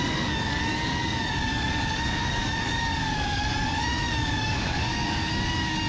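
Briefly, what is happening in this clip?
FPV racing quadcopter's brushless motors and propellers whining over a low rushing noise.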